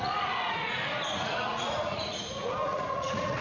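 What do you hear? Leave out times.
Basketball game in a gymnasium: a ball dribbling on the hardwood floor, with many voices shouting over it in a reverberant hall.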